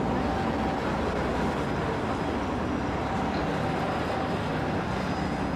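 Steady city traffic noise, engines and tyres blending into an even wash.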